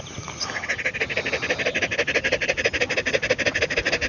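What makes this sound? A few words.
dog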